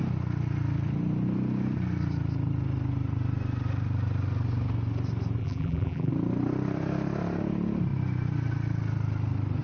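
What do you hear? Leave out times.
Honda Forza 300 scooter's single-cylinder engine running through its exhaust, with a deep, big note, as it rides through slow traffic.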